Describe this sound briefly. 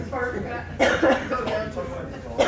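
Low chatter of audience members still talking in pairs, with a cough.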